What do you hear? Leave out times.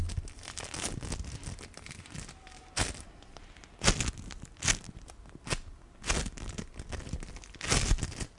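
Foam-bead slime (floam) squeezed and pulled apart by hands held right at a microphone.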